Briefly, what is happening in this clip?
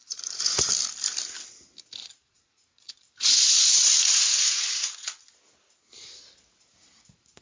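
Plastic toy trains and track being handled and pushed, giving bursts of clatter and rustle with a few sharp clicks.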